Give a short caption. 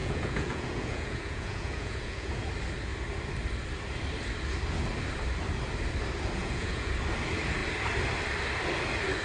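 Freight train passing through at speed behind two 81 class diesel-electric locomotives.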